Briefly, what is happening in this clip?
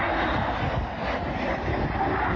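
BAE Hawk jet trainer's Adour turbofan roaring as the jet flies low past.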